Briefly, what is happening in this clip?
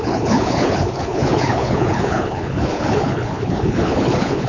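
Steady rushing noise of wind buffeting the phone's microphone.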